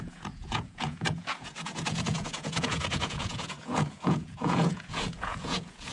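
Hand sanding of a polyethylene canoe hull with a sanding pad, a rapid back-and-forth rasping scrape as the gouged spot is roughed up for an epoxy patch.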